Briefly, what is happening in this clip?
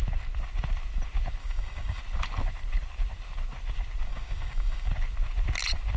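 Low rumble of wind and movement on a GoPro camera strapped to a walking dog's harness, with grass stems brushing and clicking against the camera now and then.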